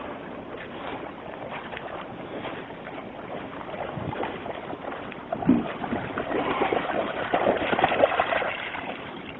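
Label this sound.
water splashing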